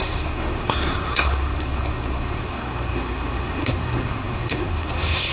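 Small fly-tying scissors snipping and clicking as they trim the excess raffia off a hopper fly in the vise: a few sharp, separate clicks, with a short rustling hiss about five seconds in.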